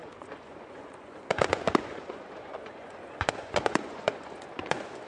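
Aerial fireworks bursting: three quick volleys of sharp crackling pops, a second or two apart.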